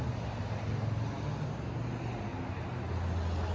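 Road traffic on a busy street: car engines and tyres passing close by, a steady low rumble that grows a little stronger near the end.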